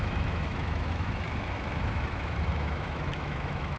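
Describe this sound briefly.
2.8-litre turbocharged inline-four diesel of a GAZelle Next bus idling, heard from around the outside of the vehicle.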